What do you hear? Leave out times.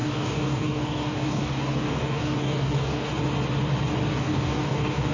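Moving road vehicle: steady low engine hum over road noise.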